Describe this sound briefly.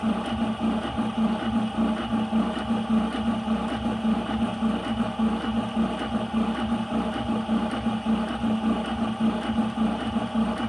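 High-pressure PCP air compressor running steadily with an even hum while it fills a 180cc airgun air cylinder, which stands at about 150 bar and rising.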